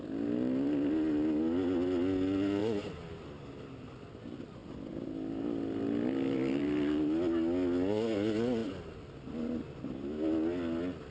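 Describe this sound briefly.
Dirt bike engine recorded on board, revving hard and easing off again and again as the bike is ridden through the gears, its pitch sweeping up with each burst of throttle.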